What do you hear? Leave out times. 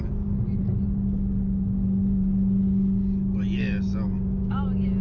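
Dodge Hellcat's supercharged 6.2-litre V8 and road noise at a steady cruise, heard from inside the cabin as one even, unchanging hum.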